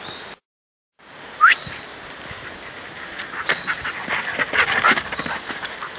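Footsteps crunching and rustling on a dry forest floor of needles and twigs as a dog and the person filming run along a woodland path, with many quick crackles and steps. About one and a half seconds in comes one short, sharp rising chirp, the loudest sound, and just before it the sound drops out for about half a second.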